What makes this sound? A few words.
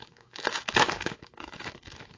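card wrapper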